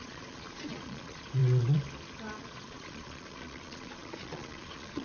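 Chicken curry simmering in a steel kadai on the stove, a steady low hiss of bubbling gravy. A brief word is spoken about one and a half seconds in.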